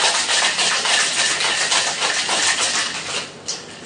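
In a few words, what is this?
cocktail shaker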